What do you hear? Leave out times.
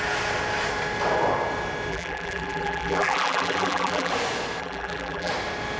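Thalmann ZR long folder, a sheet-metal folding machine, at work. A steady hum runs throughout.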